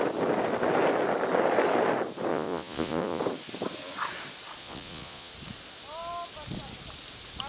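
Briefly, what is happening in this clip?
Bulls bellowing repeatedly in low, drawn-out calls, stirred up by the lingering smell of offal on the ground.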